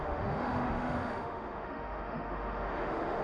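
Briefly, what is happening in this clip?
Motorway traffic passing.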